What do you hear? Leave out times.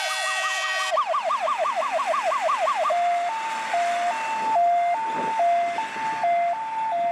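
Siren of a 1975 Ford C8000 Thibault aerial ladder truck cycling through its tones.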